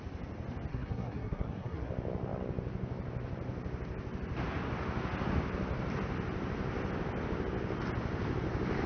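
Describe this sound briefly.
Wind buffeting the microphone over the hiss of surf breaking on a beach.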